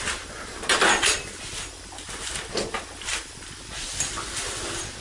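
A few light knocks and clicks of plastic water pipes and fittings being handled, with a sharper knock near the end.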